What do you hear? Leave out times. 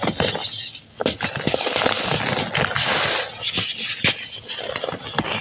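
Hands crushing and crumbling lumps of dry pure cement. The result is a gritty crunching with many irregular sharp crackles as the chunks break, and powder and crumbs falling back into the tub.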